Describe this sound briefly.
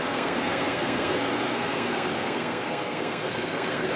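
Web printing press running at speed: a loud, steady mechanical rush as the paper web feeds over the rollers, with faint steady tones in it.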